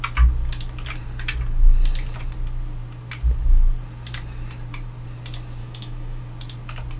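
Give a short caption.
Irregular clicking of a computer keyboard and mouse during edge selection and bevelling in Blender, over a steady low hum. Several low thumps come through.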